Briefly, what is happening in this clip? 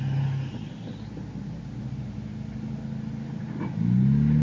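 Chevrolet Tracker 4x4's engine running at low revs as it crawls over rocks.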